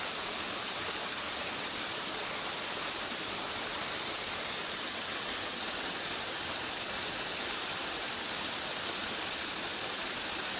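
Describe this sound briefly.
Small waterfall cascading down a rocky gorge: a steady, unbroken rush of falling water, bright and hissing.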